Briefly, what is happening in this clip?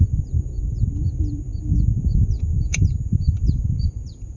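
Low rumble and rustle of a phone's microphone rubbing against clothing.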